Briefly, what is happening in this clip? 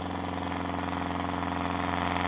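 Straight-piped exhaust of a Lancia Delta HF Integrale Evoluzione's turbocharged 2.0-litre four-cylinder, heard at the tailpipe as the car accelerates through the gears.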